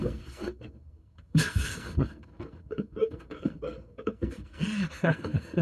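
Paper and cardboard rustling as a flat card is drawn from a cardboard box, with a short louder rustle about a second in, then a man laughing in short breathy bursts in the second half.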